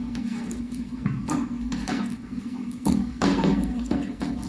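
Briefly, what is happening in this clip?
Clear slime being pressed flat, folded and squeezed by hand, giving irregular small wet clicks and pops.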